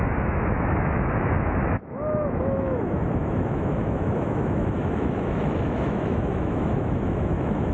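Airflow rushing loudly and steadily over a body-mounted action camera's microphone during wingsuit flight. About one and a half seconds in, the rush briefly dips and changes tone, and two or three short pitched tones sound soon after.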